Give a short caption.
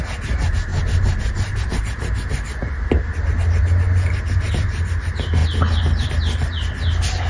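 Coloured pencil rubbing back and forth on paper, colouring in an area of the drawing. It is faint, with a few light clicks and a low rumble underneath.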